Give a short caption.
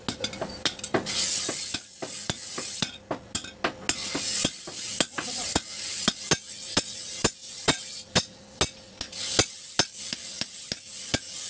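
Hand hammer striking a red-hot spring-steel cleaver blade on an anvil: many sharp, irregular blows, with short bursts of hiss between them.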